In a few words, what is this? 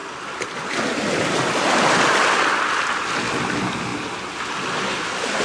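ocean waves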